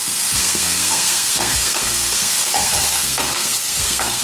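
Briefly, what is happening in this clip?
Chopped onions, curry leaves and whole spices sizzling in ghee on high heat, with a spatula scraping and tapping the pan in quick, repeated strokes as they are stirred. The onions are being sautéed toward light golden brown.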